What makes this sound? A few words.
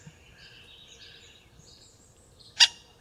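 hawk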